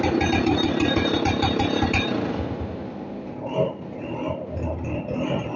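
Two-stroke Stihl chainsaw idling with fast, uneven popping, then stopping a little over one and a half seconds in.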